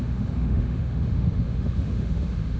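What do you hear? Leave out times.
Low, steady rumble of a heavy diesel engine working at a dirt-road earthworks site, with wind noise on the microphone.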